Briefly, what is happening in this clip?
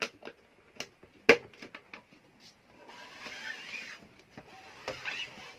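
Handling clicks and knocks as a power cord's plug is pushed into a bench power supply's IEC inlet and into a power strip.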